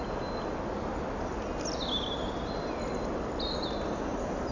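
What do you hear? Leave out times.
Small birds chirping now and then over a steady outdoor hiss.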